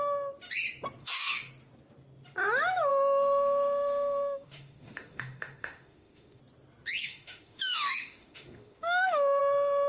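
Alexandrine parakeet calling: three long calls, each rising and then holding one steady pitch for a second or two, at the start, about two and a half seconds in and about nine and a half seconds in. Each long call is followed by short, harsh, falling squawks, and there are a few quick clicks in the middle.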